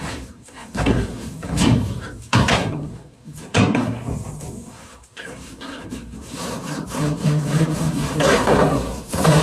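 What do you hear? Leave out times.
Galvanized steel washtub being handled on a wooden countertop frame: irregular knocks and scrapes of metal against wood, with the scratching of a carpenter's pencil marking around the tub.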